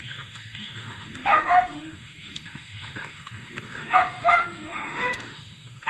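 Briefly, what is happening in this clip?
A dog barking in short bouts, about six barks in all, two or three at a time.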